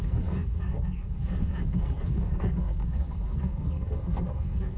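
Boat motor running steadily with a low rumble as the boat is moved, with wind on the microphone.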